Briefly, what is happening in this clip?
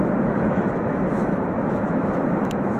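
Boeing 747-400's four jet engines during the landing roll-out.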